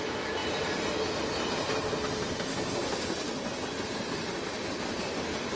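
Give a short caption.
Freight cars of a CSX freight train rolling past, a steady rumble of steel wheels on rail with clacking over the joints.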